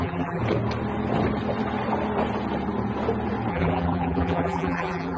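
Boat engine running steadily under wind and water noise, with the whirring and a few sharp clicks of a big-game fishing reel under load from a hooked giant trevally.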